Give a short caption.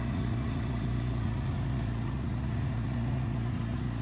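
CFMOTO CFORCE 600 ATV's single-cylinder, liquid-cooled engine running steadily while the quad drives along a dirt track.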